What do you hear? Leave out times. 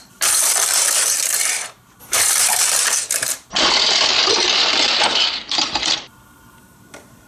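Micro Machines die-cast cars racing round a plastic speedway track.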